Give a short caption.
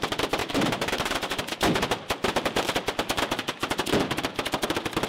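A firecracker batteria.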